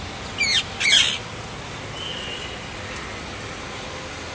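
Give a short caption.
Rose-ringed parakeets squawking: short, high calls that fall sharply in pitch, coming in a few clusters.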